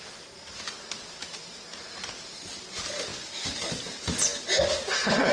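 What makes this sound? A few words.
toddler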